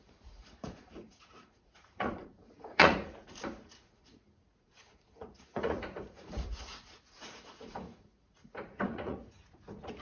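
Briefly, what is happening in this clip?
A run of separate wooden knocks and scrapes as a wooden caster dolly and its wood blocks are shifted and slid into place under the front hitch frame.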